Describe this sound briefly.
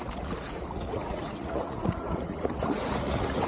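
Double-bladed kayak paddle dipping into river water stroke after stroke, with irregular splashes and water rushing along the hull.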